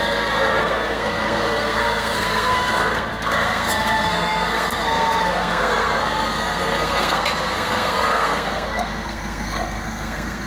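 Tow truck winch pulling a car up the loading ramp by its chain: a steady engine hum with a wavering whine over it, which stops about eight seconds in.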